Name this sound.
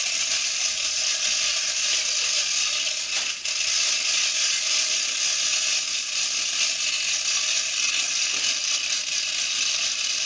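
chain hoist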